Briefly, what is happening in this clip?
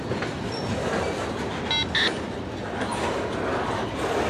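Railroad cars of a passing train rolling by, wheels clattering over the rail joints, with brief high wheel squeals now and then.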